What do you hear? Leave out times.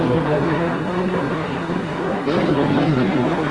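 750-pound bombs exploding in a string on a ground target under a continuous rumbling roar.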